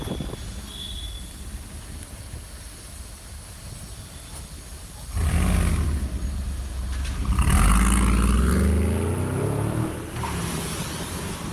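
Brabus-tuned Mercedes-AMG G63's bi-turbo V8 rumbling at low speed, then about five seconds in it accelerates hard with a loud rising exhaust note. The pitch climbs, drops at a gear change and climbs again, then fades as the vehicle pulls away.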